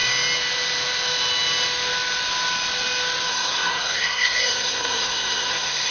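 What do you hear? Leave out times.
Handheld electric router with a 3/8-inch round-over bit, running at full speed with a steady high whine while it rounds over the edges of 2x lumber shelf brackets.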